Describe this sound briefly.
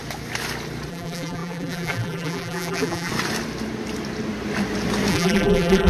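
Small motorboat engine running steadily on the waterway.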